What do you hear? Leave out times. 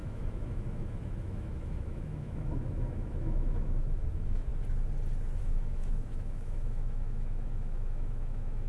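Hino Selega coach's diesel engine (a 9-litre A09C inline-six) and road noise heard from inside the cabin while the bus drives.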